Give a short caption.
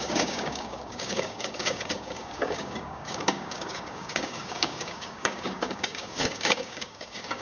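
Hands working loose and pulling off a flexible preheater duct in an air-cooled VW Beetle engine bay: a string of irregular clicks, taps and light metallic rattles.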